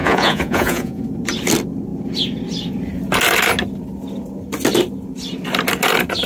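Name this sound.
organizer box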